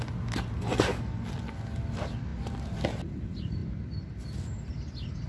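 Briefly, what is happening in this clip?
Gloved hand mixing sand into garden soil in a plastic tub: irregular rustling and scraping of soil.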